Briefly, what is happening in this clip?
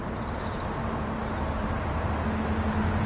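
Male great spotted woodpecker drumming on the iron fittings of a metal pole.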